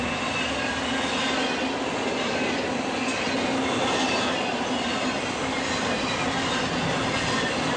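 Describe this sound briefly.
Freight cars of an intermodal container and trailer train rolling steadily past: a loud, even rumble of steel wheels on rail.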